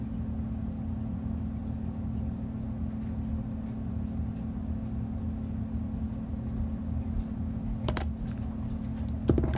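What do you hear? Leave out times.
Steady low electrical or appliance hum.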